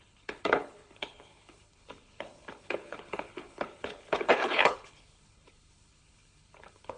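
Running footsteps, a dense run of hard knocks that grows louder and stops about four and a half seconds in. Two lighter knocks follow about two seconds later.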